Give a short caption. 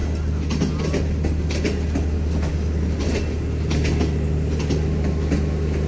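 Passenger coaches of a departing train rolling slowly past, their wheels clicking over rail joints at an uneven beat over a steady low hum.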